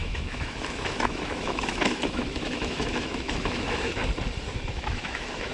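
Mountain bike rolling along a dirt trail: a steady low rumble of tyres over the ground, with scattered clicks and rattles from the bike.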